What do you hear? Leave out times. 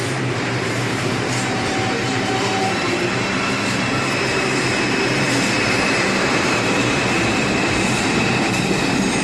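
R142 subway train pulling out of the station and running past, with steady motor and wheel noise.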